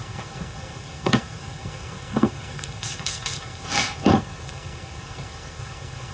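A few short clicks and knocks of makeup brushes and a palette being handled and set down, the loudest a sharp knock about three and a half seconds in, just after a cluster of quieter clicks. A faint steady hum underneath.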